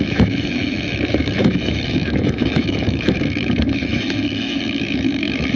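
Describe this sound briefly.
Mountain bike riding down a dirt forest trail, heard from a bike-mounted action camera: steady tyre rolling noise and rattle with a continuous high whirr over it, and occasional small knocks from roots and rocks.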